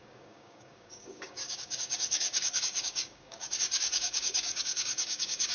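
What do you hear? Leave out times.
Close scraping and rubbing on the small plastic wheel-arch pieces fitted to a die-cast toy car body.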